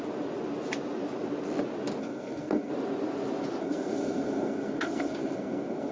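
A tablet in a slim leather case being handled on a desk: a few light clicks and taps, and one sharp knock about two and a half seconds in as the case meets the desk, over a steady low background hum.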